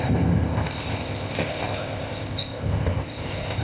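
Narrow-gauge railway carriages rolling slowly past, a low steady rumble with a few faint clicks.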